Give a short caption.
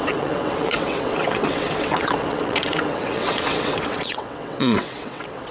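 A man chewing a hot mouthful of chicken, with small wet mouth clicks over a steady background hum.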